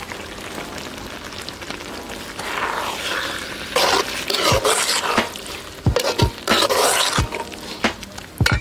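A perforated metal ladle stirring thick chicken liver gravy in a metal pan, with scraping swishes. From about halfway through it knocks sharply against the pan several times. Under this is a low steady sizzle from the gravy cooking on the fire.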